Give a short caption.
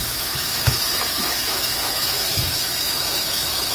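Kitchen tap running steadily into a stainless steel sink while plastic colanders and a plate are scrubbed under it, with occasional knocks of the dishes against the sink.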